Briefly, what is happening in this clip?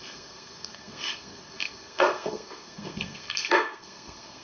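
Knife cutting a block of butter on its paper wrapper, with the paper rustling.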